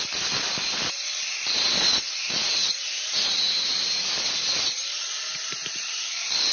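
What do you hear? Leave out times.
Electric angle grinder with an abrasive disc grinding the steel of a blunt golok blade to reshape it: a steady high whine over a harsh grinding hiss. The grinding breaks off and resumes several times as the disc is pressed on and lifted.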